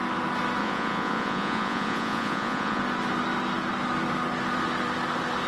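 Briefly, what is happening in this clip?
Large farm machinery running steadily.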